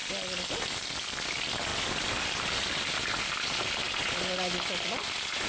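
Whole pointed gourds sizzling in hot oil with mustard seeds in a metal kadai, a steady frying hiss, while a ladle stirs them. A single sharp click comes near the end.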